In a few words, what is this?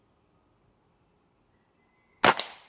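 air rifle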